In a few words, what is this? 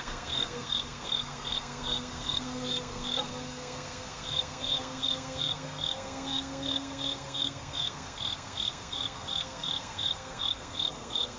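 cricket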